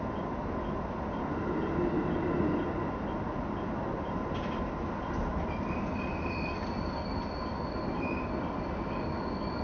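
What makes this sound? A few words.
train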